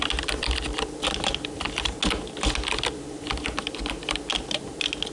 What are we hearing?
Sound effects > Objects / House appliances
keyboard typing slow loop2
keyboard typing but slow.